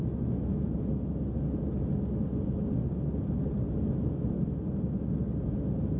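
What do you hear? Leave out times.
Steady low roar of an Airbus A319-100's engines and rushing air, heard inside the passenger cabin during the climb after takeoff.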